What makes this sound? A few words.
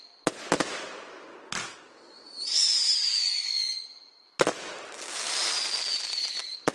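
fireworks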